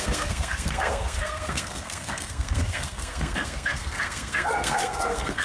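Shetland sheepdog barking in short, repeated yips, with a cluster of barks about four and a half seconds in.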